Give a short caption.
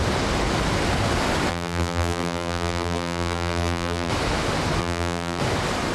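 A steady rushing wash of noise, like surf, fading slowly out as the soundtrack ends.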